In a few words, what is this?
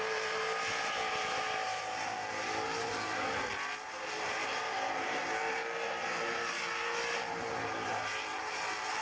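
car engine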